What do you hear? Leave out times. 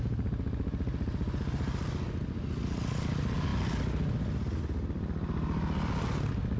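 Dirt-bike engines running on a gravel road.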